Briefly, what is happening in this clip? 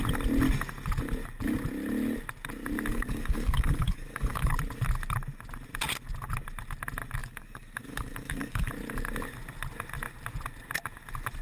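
Enduro dirt bike's engine revving up and down as it is ridden hard over a rough forest trail.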